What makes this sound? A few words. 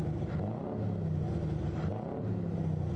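truck engine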